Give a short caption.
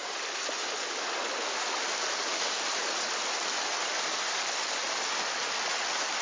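Creek water rushing and splashing against a Land Rover Discovery 2 as it pushes a bow wave through a water crossing.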